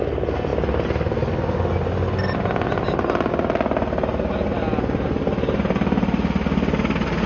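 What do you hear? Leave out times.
A helicopter flying low overhead, its rotor beating steadily and loudly, with indistinct voices of people around.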